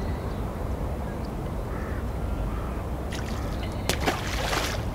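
Riverside morning ambience: a steady low rumble with a few soft, distant bird calls, likely crows cawing. About two-thirds of the way in come a couple of sharp clicks and a short burst of rustling or splashing.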